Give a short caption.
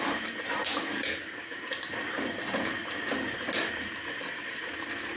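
Metal ladle stirring thick mustard-greens saag in an aluminium pressure-cooker pot while the saag is thickened with roasted flour over high heat. It scrapes through the greens, with irregular clicks and knocks against the pot's sides.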